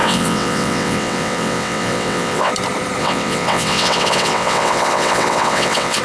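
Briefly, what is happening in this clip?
Hand ratchet clicking while the engine shroud bolts are undone: a few separate clicks.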